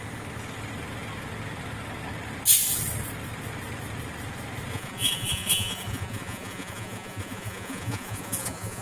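Bus air brakes letting off air: a sudden loud hiss about three seconds in that quickly dies away, then a few shorter hisses a couple of seconds later, over the steady low running of the bus engine.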